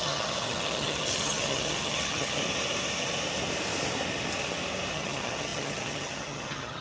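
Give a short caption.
Steady noisy din of a heavy engine running.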